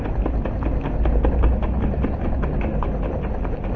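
A glass jar of onion juice and sugar being shaken by hand to mix it: a rapid, irregular run of light clicks and taps over a low handling rumble.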